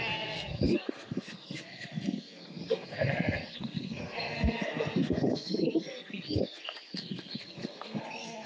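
A flock of sheep bleating, several calls overlapping and coming one after another, the loudest about halfway through. A few low thumps come in between.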